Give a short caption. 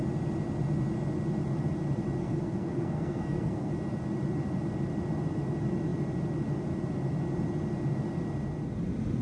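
Steady engine and airflow noise inside the cabin of a Boeing 737-900, whose CFM56-7B engines are turning on the approach to landing.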